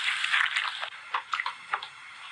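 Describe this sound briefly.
A potato is sliced on a mandoline slicer.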